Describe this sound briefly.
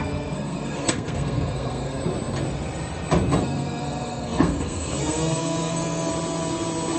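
TEDERIC D250 servo injection molding machine running a test cycle: a steady mechanical hum with a few sharp clicks and knocks.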